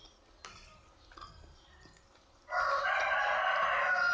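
A loud animal call starting a bit more than halfway through, held at an even pitch for about two seconds and falling in pitch as it ends. Faint clicks come before it.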